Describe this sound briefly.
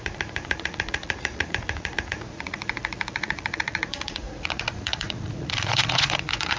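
Typing on a modded GMMK TKL tenkeyless mechanical keyboard with lubed Akko Ocean Blue tactile switches, tape-modded PCB, tuned and lubed stabilizers and MA-profile keycaps: a steady stream of key clacks with quicker runs of strokes now and then.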